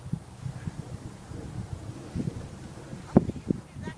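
Wind buffeting the microphone outdoors: an uneven low rumble with soft bumps, and a few sharper thumps near the end, the first of them the loudest.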